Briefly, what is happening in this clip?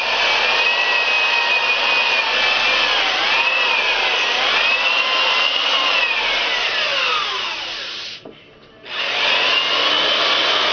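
Milwaukee 5540 corded sander/polisher with a foam power pad and sandpaper disc sanding a fiberglassed surfboard: a motor whine that wavers in pitch as the pad is pressed and moved over the board.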